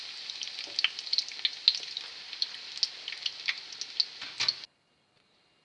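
Cauliflower patties frying in hot oil in a pan: a steady sizzle with frequent sharp crackles and pops, which cuts off suddenly about four and a half seconds in.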